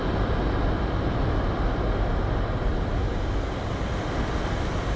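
Steady low rumble of wind and road noise inside a car's cabin as it drives through strong blizzard winds.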